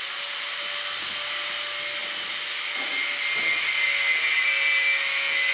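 Compressed air hissing steadily from a handheld blow gun with a faint steady whistle. It gets louder in the second half, then drops abruptly with a click near the end.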